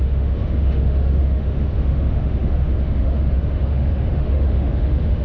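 Street traffic with cars and trucks idling close by in a queue at a light. It makes a steady low rumble.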